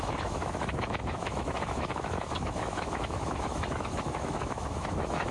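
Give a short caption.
Steady wind buffeting the microphone of a vehicle driving at speed, with low vehicle rumble underneath.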